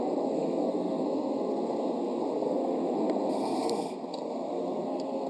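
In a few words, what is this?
golf shot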